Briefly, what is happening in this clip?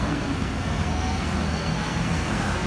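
Steady street traffic noise, with a low engine rumble from vehicles on the road.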